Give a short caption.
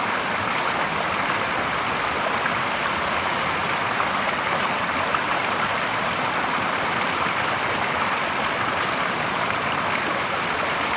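Water falling in a small cascade from the stone bank into a shallow stream, a steady splashing rush.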